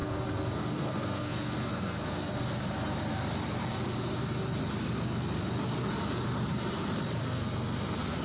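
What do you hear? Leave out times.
Rear distributed-power diesel locomotive of a loaded coal train running as it moves away down the line. A steady low engine rumble with a hiss on top.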